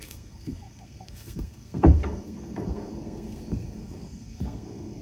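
Insects chirring in a steady high chorus, with a single knock about one and a half seconds in and a few lighter taps.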